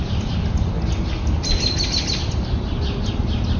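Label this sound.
bird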